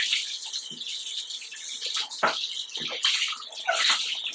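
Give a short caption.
Bath tap running steadily while hands rinse hair under the stream. The water splashes irregularly as it breaks over the head and fingers.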